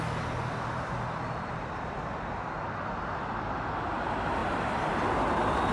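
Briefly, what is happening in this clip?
Road traffic on a multi-lane city road.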